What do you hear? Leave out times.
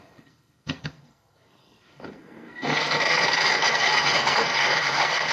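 A few sharp plastic knocks as the lid is pressed onto the blender jar.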